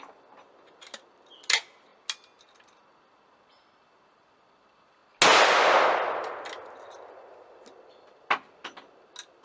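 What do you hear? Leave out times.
.357 Magnum rounds fired from a 12-gauge break-action single-barrel shotgun through a Chiappa X-Caliber .357 adapter insert.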